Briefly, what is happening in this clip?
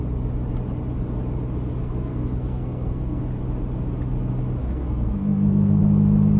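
Turbocharged Mazda MX-6 engine heard from inside the cabin. It starts at a steady run.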